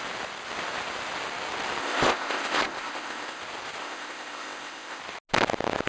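Steady hiss broken by short, sharp crackles: two about two seconds in, then a brief cut-out and a rapid cluster of louder crackles near the end.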